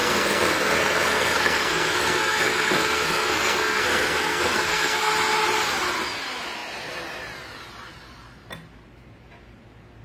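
Electric hand mixer (Cuisinart) running at speed, its beaters whipping egg whites for meringue in a glass bowl. The steady motor noise dies away about five and a half to seven and a half seconds in, followed by a single click.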